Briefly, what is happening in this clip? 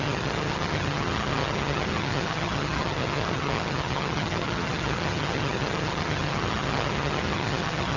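Rushing water of a rocky mountain stream spilling over small cascades: a steady, unbroken rush.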